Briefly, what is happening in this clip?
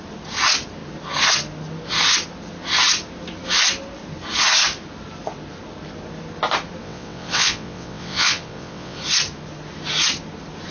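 Plastic bench scraper pressing and smearing sable cookie dough across a hard work surface.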